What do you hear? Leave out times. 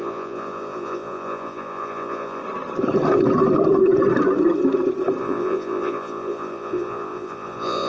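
A scuba diver breathing through a regulator underwater.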